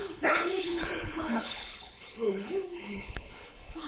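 A large shaggy dog whining in a few short, pitched cries, excited at greeting its returning owner, with a single sharp click late on.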